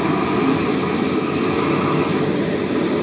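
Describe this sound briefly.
Propane weed-burner torch burning steadily.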